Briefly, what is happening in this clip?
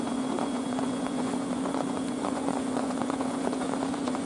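D51 steam locomotive standing at rest under steam.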